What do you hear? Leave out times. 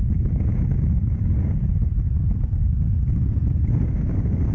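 Freefall wind buffeting a camera microphone: a steady, heavy low rumble.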